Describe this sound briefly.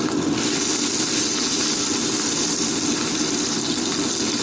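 Small whole fish frying in hot oil in an aluminium kadhai: a steady sizzle with crackling spatters.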